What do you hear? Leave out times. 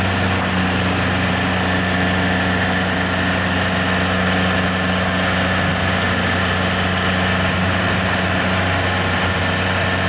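Heavy diesel engine of a side-loader container truck running at a steady speed, powering the hydraulic lift arms as they raise a 20 ft shipping container. The note is even, with no revving.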